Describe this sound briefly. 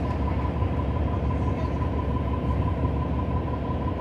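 Cabin of a 2019 New Flyer XD40 transit bus on the move: steady low rumble from its Cummins L9 diesel engine and the road.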